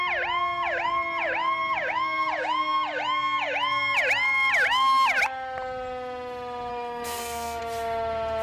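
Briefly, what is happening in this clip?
Arriving fire engine's sirens.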